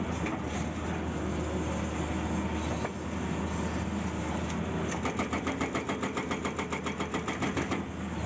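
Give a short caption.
Hydraulic rock breaker on a Tata Hitachi excavator hammering rapidly into rock, a fast steady pounding over the excavator's diesel engine running under load.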